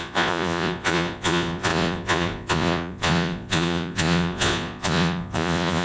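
Steady hammering on steel, about two blows a second, each strike ringing briefly.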